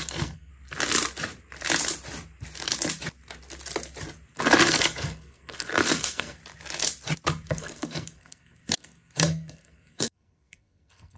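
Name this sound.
slime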